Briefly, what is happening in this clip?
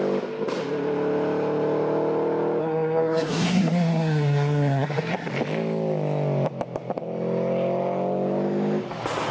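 Subaru Impreza rally car's flat-four engine driven hard, its pitch rising as it accelerates and falling again at each gear change or lift for the turns, many times over.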